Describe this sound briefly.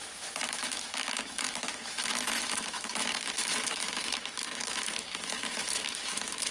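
Plastic bag crinkling as ballast grit is poured from it into the hollow plastic dome of a pond bottom drain, with a dense patter of trickling grains.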